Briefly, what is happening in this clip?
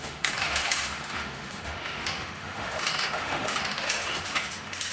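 Geared jewellery rolling mill turning, its spur gears meshing and grooved steel rollers squeezing a gold rod, with rough grinding and scattered clicks in uneven spells.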